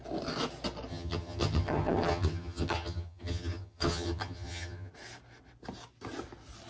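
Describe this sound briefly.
Cardboard box and foam packaging being handled and opened.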